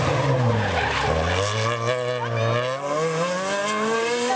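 Renault Clio rally car's engine passing at speed: the note falls as it goes by, then climbs steadily under hard acceleration away through the gears.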